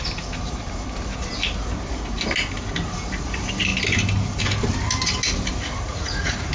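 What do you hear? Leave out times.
Irregular metallic clinks and knocks of steel and brass parts being handled as the wrist pin bearing on a steam engine's low-pressure connecting rod is fitted back together by hand.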